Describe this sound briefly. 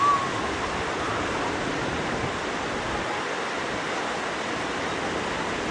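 Sea surf breaking and washing up a sandy beach: a steady, unbroken rush of waves.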